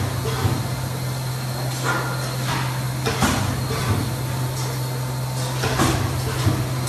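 Steady low hum from the cleanroom air shower's machinery, with eight or so short knocks and clatters of hands working at its open metal electrical control box.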